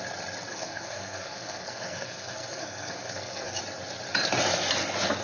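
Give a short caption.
Mutton keema sizzling steadily in an open aluminium pressure cooker on a gas flame as it is fried down.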